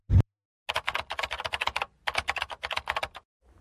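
Computer keyboard keys clicking in rapid typing, in two or three short runs of clatter with brief pauses between.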